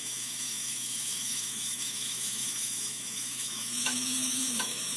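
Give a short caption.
Oxy-fuel cutting torch cutting through steel plate: a steady hiss and sizzle of the flame and molten metal.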